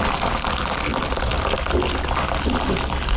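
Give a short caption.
Boiled, chopped bamboo shoots and their cooking water being poured from a pot into a metal strainer: a steady splashing gush of water with a crackly patter. The shoots are being drained after boiling to rid them of their bitter sap.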